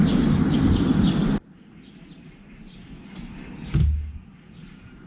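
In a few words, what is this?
bird landing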